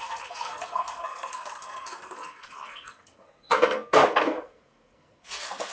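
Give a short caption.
Food containers and plastic bags being handled at an open refrigerator: irregular rustling, clinking and knocking.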